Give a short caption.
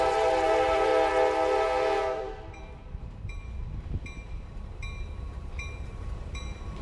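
Air horn of an approaching CSX freight locomotive sounding several long blasts and one short one, over a steady low rumble of the train. A faint, evenly repeated ding from the crossing bell comes through in a gap between blasts.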